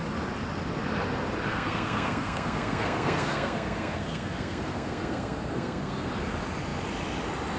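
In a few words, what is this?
vehicle noise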